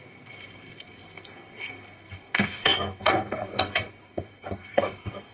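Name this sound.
spoon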